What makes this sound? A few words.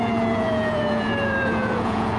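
siren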